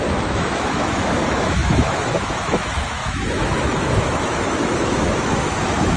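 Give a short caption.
Steady roar of Takkakaw Falls, a tall waterfall plunging onto rocks and throwing up spray, with gusts of wind buffeting the microphone.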